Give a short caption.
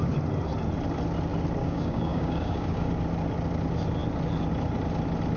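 Detroit Diesel Series 60 diesel engine of an MCI D4000 coach running steadily, a low drone heard from inside the bus.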